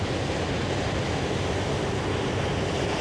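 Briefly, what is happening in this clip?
Cruise ship Le Champlain passing close by: a steady low machinery hum under a continuous rushing wash of water and wind on the microphone.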